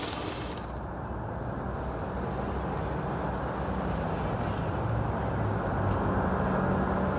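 Street ambience with a steady traffic rumble, dull and muffled, with no sharp sounds standing out.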